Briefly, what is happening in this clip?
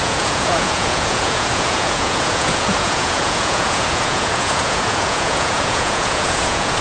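A steady, even rushing noise.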